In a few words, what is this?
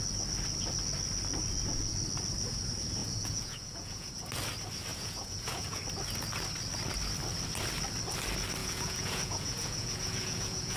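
insects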